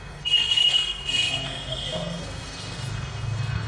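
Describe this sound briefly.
Steady low rumble of road traffic.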